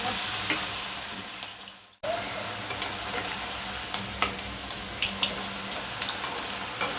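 Batter-coated cauliflower florets sizzling as they deep-fry in hot oil in a kadai, with a few light clicks as a slotted spoon stirs them. The sound cuts out briefly about two seconds in.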